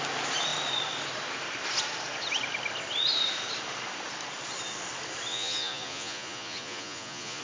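Orange-cheeked parrots giving several short, high calls a second or more apart, over a steady hiss of forest background.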